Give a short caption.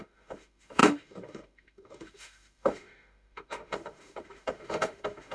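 Clicking and rattling of small parts being handled while the motor plate of a vintage RC model boat is worked loose: a few sharp separate clicks and knocks.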